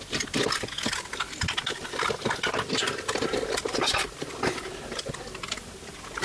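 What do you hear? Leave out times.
Handling noise of wires and a plastic battery holder being pressed into a metal mint tin.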